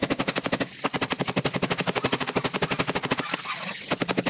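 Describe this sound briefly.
Claw hammer driving small nails into the plywood deck of a wooden boat: runs of rapid, light taps, broken by short pauses.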